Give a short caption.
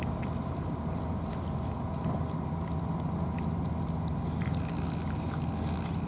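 Cats chewing food, with small wet clicks and smacks, over a steady low rumble.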